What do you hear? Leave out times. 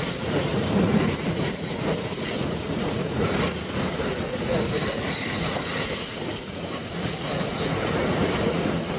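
Amtrak GE P42DC diesel locomotive passing.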